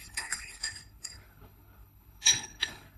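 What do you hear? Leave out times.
Metal spoon clinking against a glass jar and ceramic mugs.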